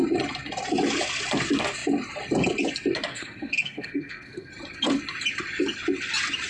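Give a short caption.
Mahindra Jeeto mini truck driving slowly over a rough dirt track, heard from inside the cab: a running engine under a constant, irregular clatter of knocks and rattles from the body jolting over the ruts.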